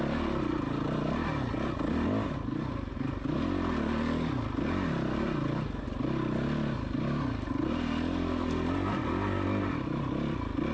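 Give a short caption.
Yamaha WR450F's single-cylinder four-stroke engine running under a riding load, its pitch rising and falling as the throttle is opened and closed over rough trail.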